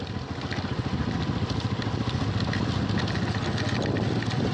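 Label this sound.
motorcycle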